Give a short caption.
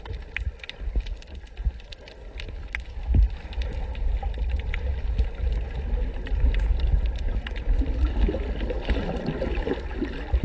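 Water moving and bubbling, heard muffled underwater, over a steady low rumble with scattered small clicks.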